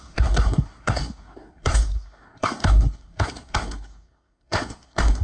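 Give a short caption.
Competition pistol fire from a Tanfoglio handgun.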